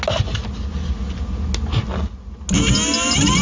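Electric scooter hub motor spinning up under throttle from a go-kart foot pedal, starting about two and a half seconds in as a high whine of several pitches rising together. A few faint clicks come before it.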